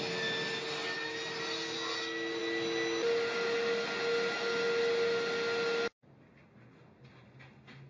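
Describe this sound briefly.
Ryobi table saw running with a steady motor whine as its blade cuts a notch in a wooden block.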